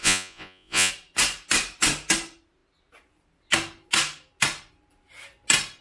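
Hammer blows on a Dormobile roof bunk's metal frame: a quick series of sharp strikes, about three a second, in three bursts with short pauses between.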